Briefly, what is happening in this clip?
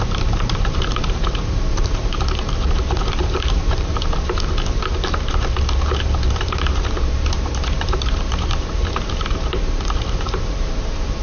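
Continuous typing on a RAMA WORKS M60-A 60% mechanical keyboard fitted with Aliaz Silent Tactile 60g switches: a steady, irregular run of key presses.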